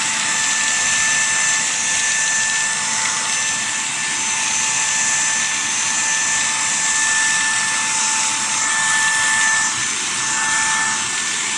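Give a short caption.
Vax ONEPWR Blade 4 cordless stick vacuum running on normal power in handheld mode, a steady high motor whine over rushing air as it sucks biscuit crumbs off carpet.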